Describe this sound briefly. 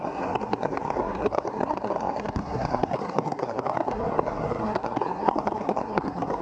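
Aerial fireworks going off in a dense, continuous barrage, with bursts and crackling packed so close together that they run into one loud, unbroken din.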